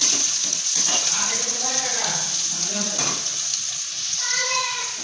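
Sliced mushrooms sizzling in hot oil in a kadai while a metal spatula stirs them, with a few sharp scrapes and knocks of the spatula against the pan.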